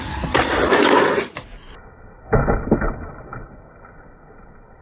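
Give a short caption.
Skateboard in a concrete bowl.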